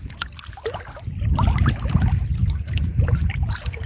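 Water sloshing and splashing as a person wades through a shallow reservoir, with a gusty low rumble of wind on the microphone that grows stronger about a second in.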